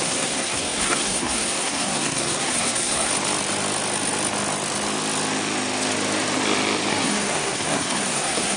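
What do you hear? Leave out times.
Bolens walk-behind mulching mower with a Briggs & Stratton single-cylinder engine, running steadily under load while cutting grass.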